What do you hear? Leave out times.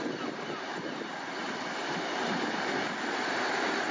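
Diesel multiple units at a station.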